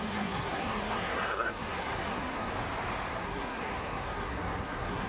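Steady road traffic noise from passing cars, with a short car horn toot about a second in that cuts off abruptly.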